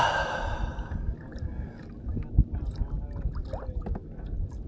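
Water sloshing and gurgling against a fishing kayak's hull, with scattered small knocks and one sharper thump about two and a half seconds in.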